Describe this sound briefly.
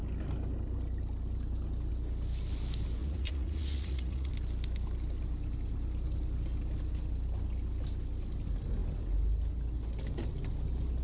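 Fishing boat's engine idling, a steady low hum.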